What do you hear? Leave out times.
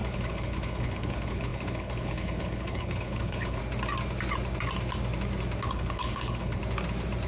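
A metal spoon scraping and clinking against a small plate and a bowl while moving boiled garlic into butter.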